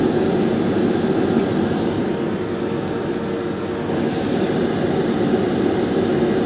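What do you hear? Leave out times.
Hot air rework station blowing steadily: a constant rushing noise with a faint steady tone.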